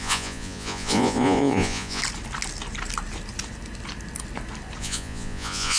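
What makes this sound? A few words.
chewing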